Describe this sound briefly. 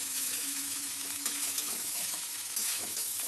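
Egg fried rice sizzling in a stainless-steel kadai while a metal spatula stirs and turns it.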